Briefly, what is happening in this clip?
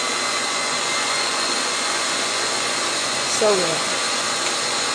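Handheld blow dryer running steadily, with a thin high whine over its air noise, blowing into a towel wrapped around a wig to dry it.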